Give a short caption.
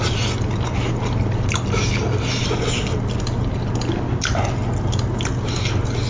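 A person chewing and biting a mouthful of food close to the microphone, with scattered sharp wet mouth clicks. A steady low hum runs underneath.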